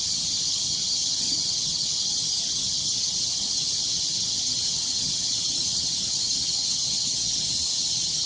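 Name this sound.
cicada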